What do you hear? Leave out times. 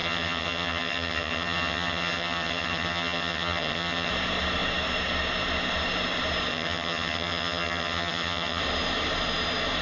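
MiG-15 jet fighter's turbojet engine running at steady power.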